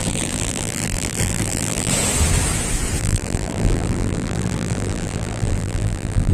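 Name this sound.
ocean waves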